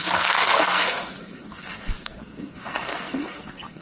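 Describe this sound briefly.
Water splashing and sloshing in a river.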